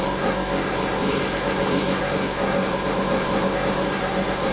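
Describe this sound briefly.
Steady electrical mains hum, a constant buzz made of several steady tones.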